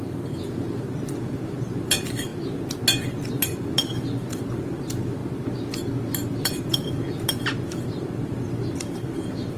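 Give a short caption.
Metal spoon and fork clinking and scraping against a ceramic plate while eating, in scattered short clinks, some in quick runs, over a steady low hum.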